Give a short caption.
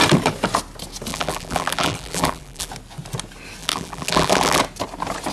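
Engine cover of a 2011 VW Jetta being pulled off by hand under the hood: scattered knocks, clicks and short rustling scrapes in irregular bursts.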